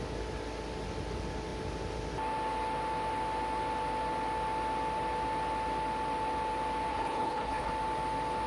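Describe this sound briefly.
East Force EF 2790-BC centrifugal wet shell transport fan and its 40 HP two-pole three-phase motor running steadily at 3000 RPM.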